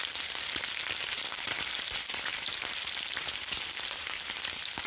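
Bacon frying on a flat-top griddle: a steady sizzle, dense with sharp crackling pops of spitting fat.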